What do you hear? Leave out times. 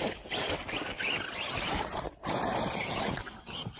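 RC rock bouncer climbing a rocky hill: bursts of spinning tires and whirring drivetrain with clattering over rock.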